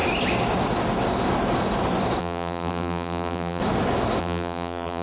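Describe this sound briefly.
Insects trilling in summer woodland: one steady, high, continuous trill.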